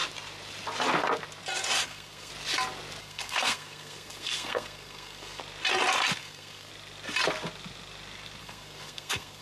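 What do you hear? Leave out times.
Hand work on a smoking charcoal kiln's earth-and-charcoal cover: about a dozen irregular scraping and crunching strokes, with a sharp click late on.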